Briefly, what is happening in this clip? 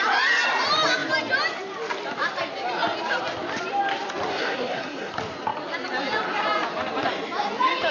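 Crowd of spectators chattering and calling out at once, many voices overlapping, around an outdoor basketball court.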